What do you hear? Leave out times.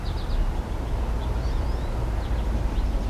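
Songbirds singing quick, high chirping phrases in three spells.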